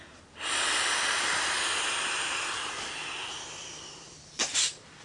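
A person blowing one long breath through the screw valve of an inflatable hiking pillow: a rush of air that starts about half a second in and fades out over some three and a half seconds. About a second later comes a brief rush of air.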